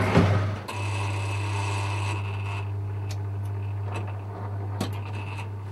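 A chemical photo booth's dip-and-dunk developing mechanism running: a steady electrical hum with a few sharp mechanical clicks and ticks.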